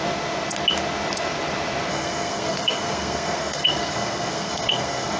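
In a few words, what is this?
phone keypad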